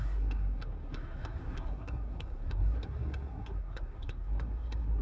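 Car cabin while driving: a steady low rumble from the engine and road, with an even ticking at about three or four ticks a second over it.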